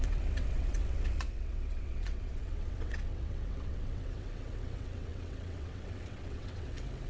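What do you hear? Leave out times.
Hyundai County minibus engine idling with a steady low rumble, with the cabin's heater/AC blower fan running.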